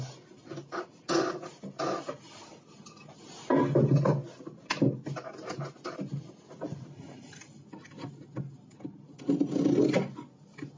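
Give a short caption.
A cordless drill drives a wood screw through a plywood block into a pine beam in two runs.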